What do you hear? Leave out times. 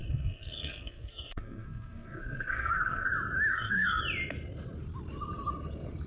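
Small birds chirping and calling over and over, short quick notes that rise and fall in pitch.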